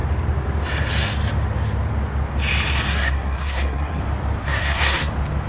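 Three rasping scrapes, each under a second, as steel rebar stakes are jammed down into wet concrete in a post hole, with a steady low hum underneath.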